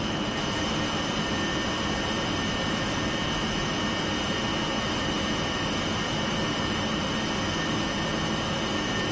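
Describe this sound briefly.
Steady machine drone with a constant high whine, unchanging throughout.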